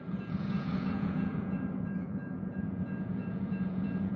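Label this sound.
diesel locomotive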